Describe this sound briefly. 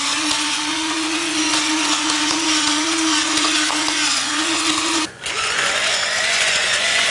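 Electric salt and pepper grinders running over a pan of carrots.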